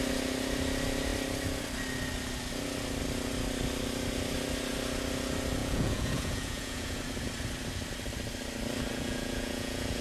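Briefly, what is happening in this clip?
Kawasaki Ninja motorcycle engine through an Akrapovic slip-on exhaust while riding.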